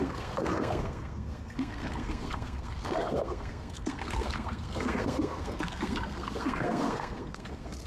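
Wooden Greenland paddle blades dipping into lake water in alternating kayak-style strokes, splashing and dripping about once every second and a half.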